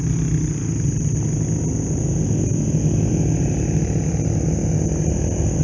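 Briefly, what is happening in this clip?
An engine running steadily at idle, as of a nearby vehicle, with a constant high-pitched hiss over it.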